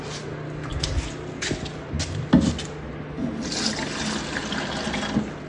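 Diesel fuel being poured from a container into a diesel heater's fuel tank, a steady trickling fill with a few light knocks of the container.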